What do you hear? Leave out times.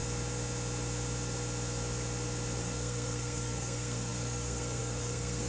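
Steady electrical hum with a faint high hiss behind it, unchanging throughout.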